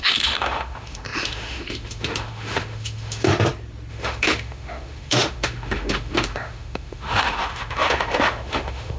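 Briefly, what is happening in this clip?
Goldfish crackers being chewed close to the microphone: irregular crunches, mixed with sharp clicks and knocks.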